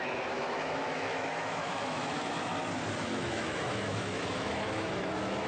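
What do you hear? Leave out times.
A pack of IMCA Sport Modified dirt-track race cars running together, their V8 engines overlapping and rising and falling in pitch as the field goes around the track.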